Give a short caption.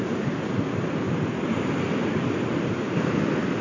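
Sea surf breaking and washing up a sandy beach, a steady rushing noise, with wind buffeting the microphone.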